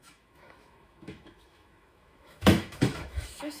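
Something falling in a room: a sudden loud thump about two and a half seconds in, then a few lighter knocks as it bounces and settles.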